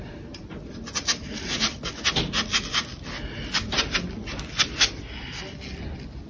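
Knife slicing a watermelon into wedges: faint, scratchy cuts through the rind and flesh, with scattered small crisp clicks.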